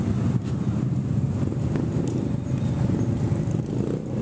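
Steady low rumble of a motor vehicle engine running close by, with a few light clicks.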